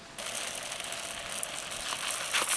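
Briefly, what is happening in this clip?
Dry multigrain rice poured from a plastic bag into a metal camping pot, the grains pattering against the pot in a dense, loud rattling hiss.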